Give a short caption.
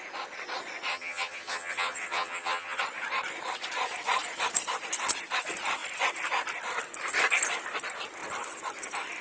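A dog panting hard in excited play, in quick rough breaths that grow louder in stretches.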